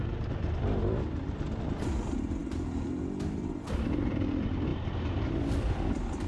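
Dirt bike engine revving up and down, with several sharp knocks along the way.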